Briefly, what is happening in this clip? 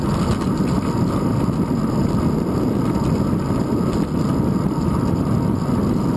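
Steady wind and road rumble on a handlebar-mounted GoPro Hero 2 on a moving bicycle, growing louder as the ride goes on.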